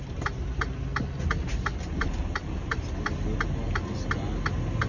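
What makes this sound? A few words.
truck engine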